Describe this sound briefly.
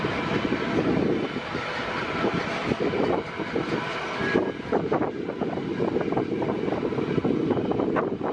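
Freight train flat wagons loaded with steel rolling past.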